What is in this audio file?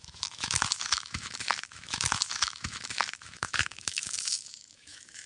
The sound of a body being teared apart and stabbed. This sound was recreated with a paprika.